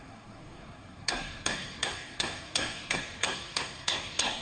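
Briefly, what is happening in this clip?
Hammer blows driving a new pinion seal into a Salisbury differential housing, each a sharp strike with a short ring. About six evenly spaced blows open.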